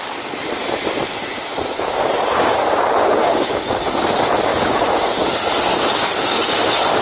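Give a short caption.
Boeing 737-800's CFM56-7B jet engines running at taxi power: a steady high whine over a rushing noise that swells and eases a few times as the airliner rolls past.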